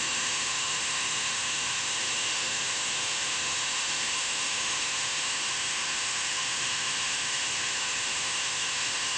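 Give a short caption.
Small motor spinning a chucked workpiece with a steady whine, while a flat file held against the turning wood hisses continuously as it shapes it.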